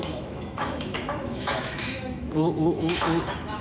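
Cutlery and dishes clinking on a table in a few sharp clicks, with a voice going "oh oh oh" about two and a half seconds in.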